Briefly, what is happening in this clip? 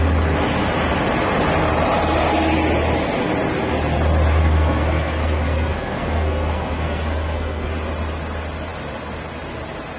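Kawasemi Yamasemi KiHa 47-based diesel railcar pulling away from the platform.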